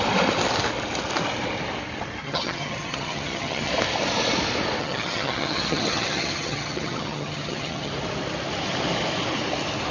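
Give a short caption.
Small waves lapping and washing onto a sandy beach, a steady soft wash that swells now and then.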